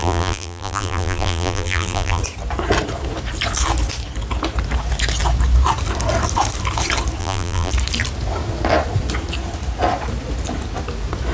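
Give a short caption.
Close-miked chewing and biting of raw leafy greens and vegetables, a steady run of many short, crisp crunches.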